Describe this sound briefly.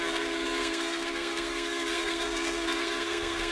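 Union Pacific 844's steam chime whistle sounds a chord in three blasts.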